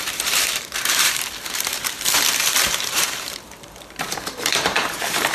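Gift bag and tissue paper rustling and crinkling as they are handled, in uneven bursts, with a short lull and then sharper crackles near the end.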